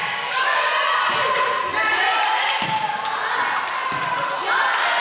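An indoor volleyball being struck, with several sharp thumps as players bump, set and hit it during a rally. Voices call out over the play.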